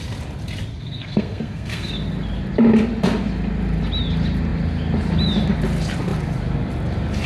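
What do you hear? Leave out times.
Outdoor street background.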